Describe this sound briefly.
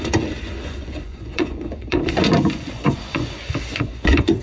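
Braided water supply hoses and hands rubbing, scraping and knocking against a plywood sink cabinet and its pipe fittings, with many irregular clicks and scrapes.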